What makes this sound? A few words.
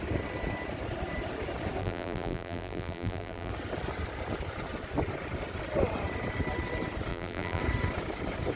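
forklift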